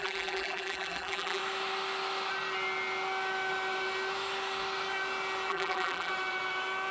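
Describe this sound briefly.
Compact trim router starting up.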